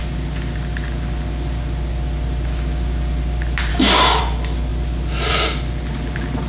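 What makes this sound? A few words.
breathing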